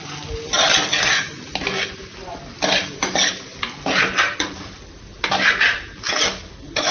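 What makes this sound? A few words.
stirring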